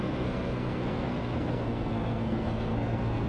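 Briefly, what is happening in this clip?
ATV engine running under throttle, its pitch climbing and dropping again and again as the rider speeds up and eases off.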